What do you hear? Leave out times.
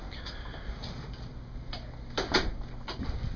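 Footsteps and camera handling noise over a low, steady rumble as someone walks in through a doorway.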